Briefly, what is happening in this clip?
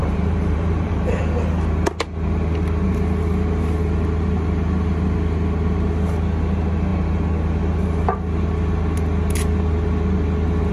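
Engine-driven welding machine running with a steady low drone.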